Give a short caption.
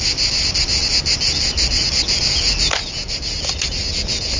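Crickets chirping steadily.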